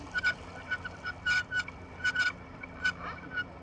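A flock of geese honking: many short calls in quick, irregular succession over a steady low rush of wind and water.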